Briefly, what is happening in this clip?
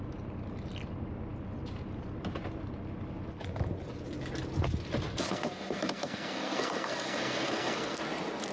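Steady low engine hum heard inside a semi-truck's cab.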